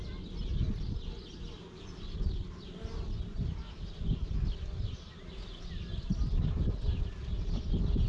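Honeybees buzzing over an open hive box, with an uneven low rumble underneath.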